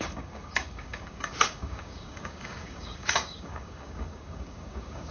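Sharp clicks and clacks from handling an old break-barrel pellet gun with its barrel broken open: a handful of separate clicks, the loudest about one and three seconds in.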